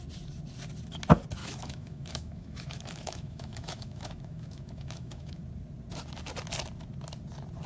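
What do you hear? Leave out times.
Trading cards and plastic card sleeves being handled: scattered light clicks and crinkles.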